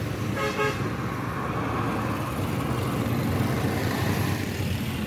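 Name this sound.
road traffic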